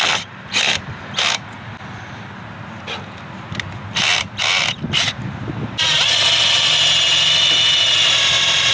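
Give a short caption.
Cordless drill boring a hole through a thick steel winch plate.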